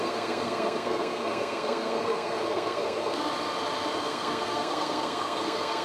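Blendtec countertop blender motor running steadily, pureeing a jarful of hot soup under a towel, then switched off at the very end so the sound falls away.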